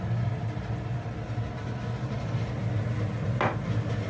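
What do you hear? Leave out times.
A spoon stirring sugar, salt and cornstarch into water in a small stainless steel bowl, with a few sharp metallic clinks spread through the stirring. A steady low hum runs underneath.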